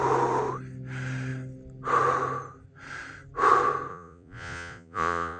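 A man's heavy breathing from the exertion of a steep uphill hike: about eight hard breaths, in and out in turn, roughly one a second.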